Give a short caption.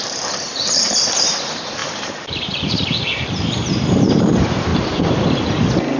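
Wild birds chirping and singing faintly over outdoor background noise.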